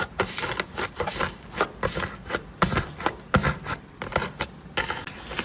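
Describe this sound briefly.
Foam-bead slime (floam) being squeezed and pressed by hand, giving a dense, steady crackling of tiny pops.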